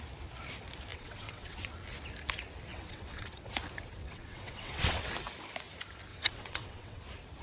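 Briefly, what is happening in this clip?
Creek water running over riffles as a steady low rumble with a faint hiss.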